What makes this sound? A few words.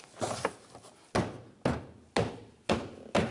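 door panel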